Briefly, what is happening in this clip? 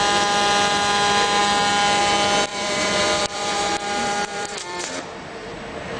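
Robotic gas-shielded wire arc welding.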